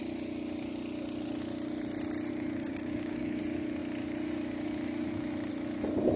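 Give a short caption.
A motorcycle engine idling steadily, a constant low hum.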